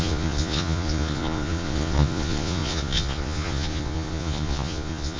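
Car driving, heard from inside the cabin: a steady low engine and road rumble with a faint steady hum and a few light clicks.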